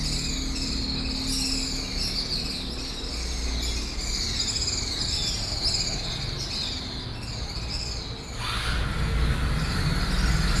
土地銀行台南分行, West Central Dist., Tainan City - Swallow
Early morning street, Swallow, Bird sound, Traffic sound
臺南市, Taiwan, 5 October 2019